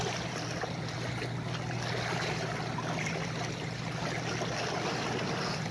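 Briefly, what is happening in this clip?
Small waves of bay water lapping and splashing against shoreline rocks.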